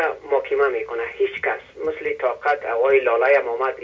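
A caller speaking Dari over a telephone line, one voice talking without pause, with the thin, narrow sound of a phone connection.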